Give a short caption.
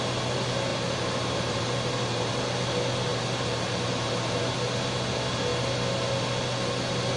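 COLGAR PROG 213 CNC horizontal machining centre running, with the steady hum of the machine and its fans and a few faint steady whines.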